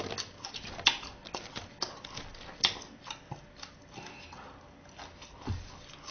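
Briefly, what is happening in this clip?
Close-miked chewing of a mouthful of gwamegi (dried saury) wrapped in greens, with wet mouth smacks and short clicks at irregular intervals.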